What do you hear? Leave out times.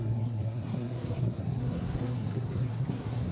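Surf breaking steadily on a sandy beach, with wind buffeting the microphone as a low rumble throughout.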